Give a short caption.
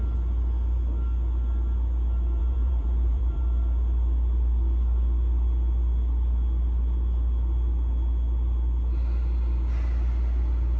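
Sotetsu 9000 series electric commuter train standing at a station, heard from inside the car.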